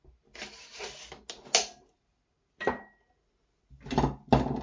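An airsoft gas-blowback rifle and its parts being handled on a workbench: a scraping rattle ending in a sharp metallic click about one and a half seconds in, another click with a short ring about two and a half seconds in, then two heavier knocks near the end.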